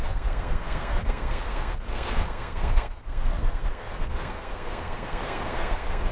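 Diesel engine of a semi truck hauling a loaded grain trailer, running as it pulls away along a farm lane. Heavy wind buffets the microphone, giving an uneven low rumble.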